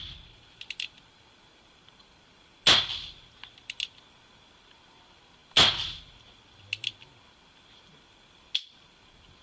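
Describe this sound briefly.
Colt 1860 Army .44 cap-and-ball revolver firing black-powder loads.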